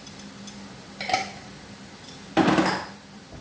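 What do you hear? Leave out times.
Kitchenware clattering: containers and utensils knocked and set down against pots, pans and the counter in about half a dozen irregular knocks.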